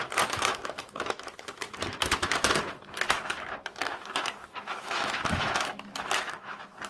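Thick clear plastic cover film on a diamond painting canvas crinkling and crackling as hands press and slide it flat, with many irregular sharp crackles.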